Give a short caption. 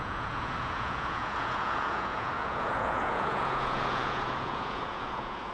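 Road traffic passing close by.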